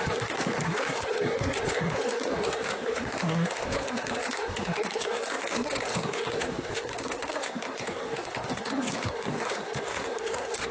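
Raindrops ticking sharply and irregularly on an umbrella, many small hits a second, over a faint steady tone.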